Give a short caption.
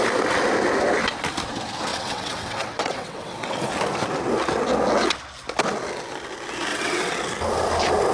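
Skateboard wheels rolling over rough asphalt, broken again and again by sharp clacks of the board popping and landing.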